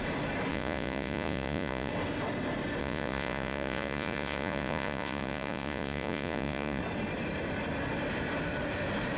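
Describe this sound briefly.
Empty Norfolk Southern coal hopper cars rolling past, their wheels making a steady whirring on freshly ground rail, which leaves the rail head ridged so that it sings under the wheels.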